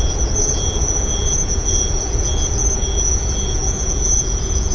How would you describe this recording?
Insects, Dog sounds, Traffic sound, Beside the farmland and the grass, Binaural recordings, Sony PCM D100+ Soundman OKM II